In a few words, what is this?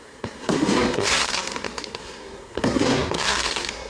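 firework cake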